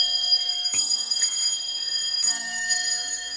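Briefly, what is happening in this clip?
Franz Hermle & Sohn Zaanse wall clock striking its bell.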